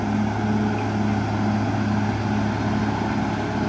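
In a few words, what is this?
bulldozer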